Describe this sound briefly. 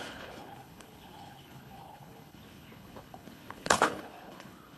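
Cricket ball struck by a bat in the nets.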